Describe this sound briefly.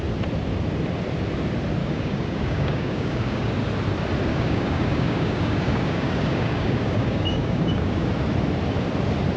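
Mountain torrent rushing: a steady roar of fast white water.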